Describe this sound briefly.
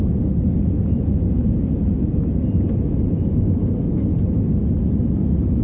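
Steady low rumble of an Airbus A320-family airliner's jet engines and airflow, heard from inside the passenger cabin, with a few faint clicks.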